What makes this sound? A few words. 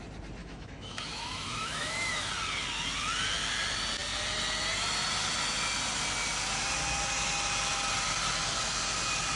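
vacuum cleaner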